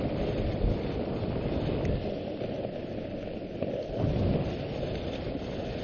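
Steady low rumble of a dog sled running over a packed snow trail, with wind buffeting the microphone. Two louder jolts, about half a second in and about four seconds in, as the sled bumps over the trail.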